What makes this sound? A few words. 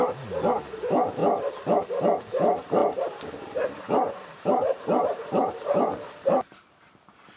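dog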